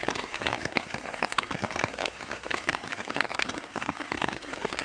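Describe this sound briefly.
Heavy rain pattering on the rainfly of a Eureka Backcountry 1 tent, heard from inside the tent: a dense, steady patter of countless drops.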